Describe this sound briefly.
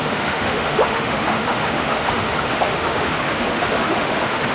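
A shallow stream running steadily over rocks.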